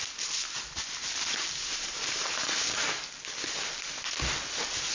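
Plastic bubble wrap crinkling and rustling as it is pulled off a bottle, with two louder sharp crackles about three seconds and four and a half seconds in.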